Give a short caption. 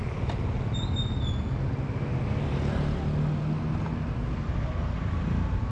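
Steady low rumble of wind on the camera's microphone and tyre noise while riding a fixed-gear bicycle.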